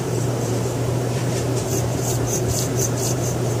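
Worn Titan 12-turn 550 brushed motor turned by hand, its shaft grating with faint, gritty scratching from sand caught inside it. The scratches come about three or four a second, starting about one and a half seconds in, over a steady low hum.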